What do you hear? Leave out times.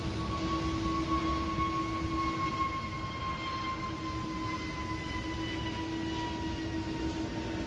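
Jet airliner engines whining at taxi power as the aircraft rolls past: a steady low hum under a steady whine.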